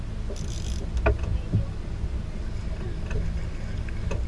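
Steady low rumble of wind and water around a small aluminum fishing boat, with a few short sharp splashes and knocks as a hooked fish thrashes at the landing net.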